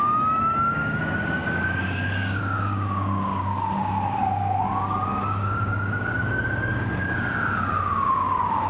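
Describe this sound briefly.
Fire truck idling amid street traffic.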